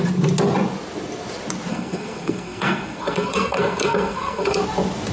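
Hand screwdriver unscrewing the screws that hold a drawer to its runner: scattered light clicks and scrapes of the tool and screw, with a sharper click about two and a half seconds in and a few more just after.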